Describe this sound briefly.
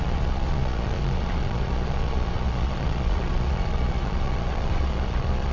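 American Standard heat pump outdoor unit running: a steady compressor hum with the rush of the condenser fan.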